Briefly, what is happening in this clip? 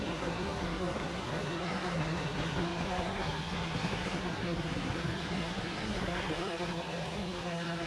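Swellpro Splash Drone 4 quadcopter flying overhead.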